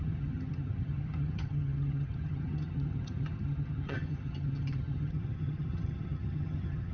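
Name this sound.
chocolate chips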